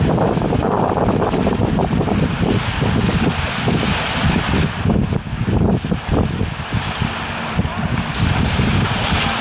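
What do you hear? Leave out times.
Storm wind and flood water rushing outdoors, with wind buffeting the microphone.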